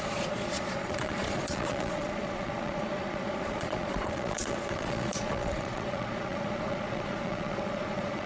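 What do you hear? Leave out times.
A small electric motor hums steadily.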